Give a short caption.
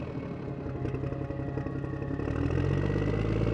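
Motorbike engine running at road speed with road noise.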